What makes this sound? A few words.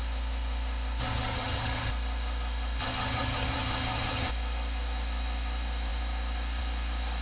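machine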